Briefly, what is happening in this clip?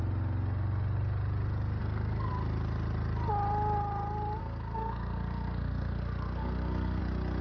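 A small engine running with a fast, even putter.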